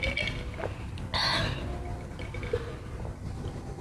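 A person drinking from a glass jar of iced water, quietly: a few faint clinks near the start, then one short breathy noise about one and a half seconds in.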